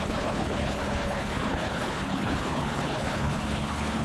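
German police Sonderwagen 4 armored vehicle on the move, its engine running steadily with a low hum and road noise.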